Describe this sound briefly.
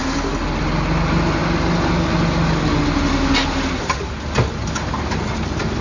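Heavy construction machine's diesel engine working hard.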